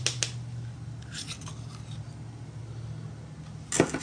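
Small palette knife tapping and scraping on a plastic palette and paint jar as yellow acrylic paint is scooped out and spread: three quick clicks at the start, a few short scrapes about one and a half seconds in, and a sharper click near the end.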